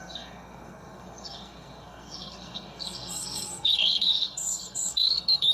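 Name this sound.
bird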